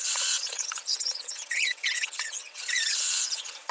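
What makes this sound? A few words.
sewing machine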